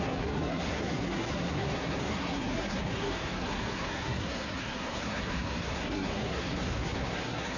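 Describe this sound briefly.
Thunderstorm: steady rain with two rolls of thunder.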